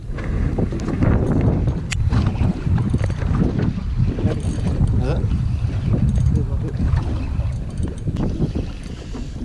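Steady low rumble of wind buffeting the microphone aboard a small open boat, with water against the hull and faint muffled voices; one sharp click about two seconds in.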